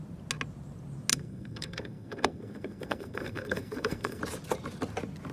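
Small, irregular clicks and ticks from a hand screwdriver with a T30 Torx bit turning a screw into the roof rack's metal side rail, sparse at first and coming faster in the second half.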